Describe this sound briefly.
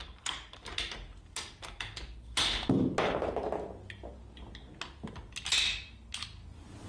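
Red hand-held plastic pipe cutter being squeezed onto blue plastic pipe.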